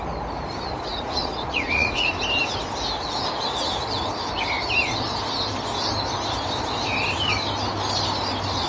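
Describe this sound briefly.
Small garden birds calling: constant high twittering from a flock.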